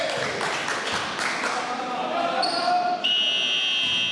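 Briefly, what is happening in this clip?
A basketball bouncing on a hardwood gym floor again and again during play, mixed with players' shouts and calls, all echoing in a large indoor hall.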